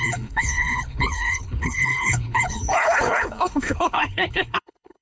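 A dog inside a car gives a regular run of high, even-pitched whining cries. About three seconds in it breaks into a quick string of yips, and the sound cuts off abruptly near the end.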